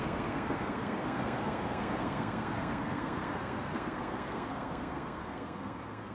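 Steady outdoor background noise, an even rush with no distinct events, fading out near the end.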